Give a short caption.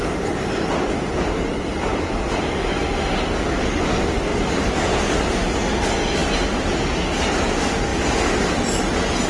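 R160 subway train pulling into an underground station and running along the platform as it slows, a steady rumble with wheels clicking over rail joints.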